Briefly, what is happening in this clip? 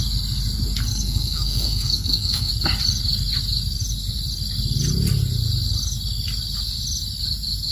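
Insects chirping in a steady, rapidly pulsing high-pitched chorus, with a low rumble underneath and a few faint clicks.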